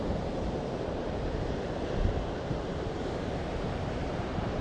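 Wind buffeting the microphone over the steady wash of ocean surf, with a stronger rush about two seconds in.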